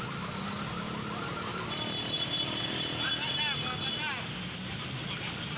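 Street traffic noise with motorcycle engines running and people's voices calling out. A steady high tone sounds for a couple of seconds from about one and a half seconds in.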